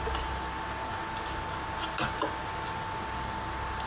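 Two sharp computer mouse clicks about a quarter second apart, a little over two seconds in, over a faint steady high-pitched whine.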